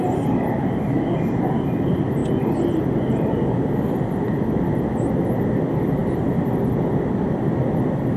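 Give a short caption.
Steady low rumble of background noise on an open Shinkansen station platform, even throughout, with no train passing and no distinct events.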